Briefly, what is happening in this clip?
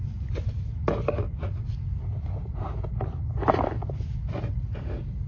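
Plastic being handled.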